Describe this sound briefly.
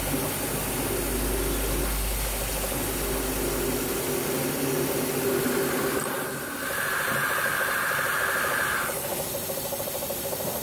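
Drill press running with its cutting tool hand-fed into a round metal workpiece held in a vise, a steady rasping machining noise.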